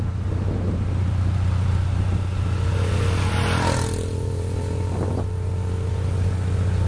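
Road traffic: a steady low hum under a vehicle passing close by, its tyre and engine noise swelling to a peak about three and a half seconds in and then fading.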